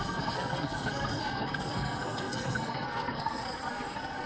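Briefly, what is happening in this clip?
Scuba regulator breathing heard underwater.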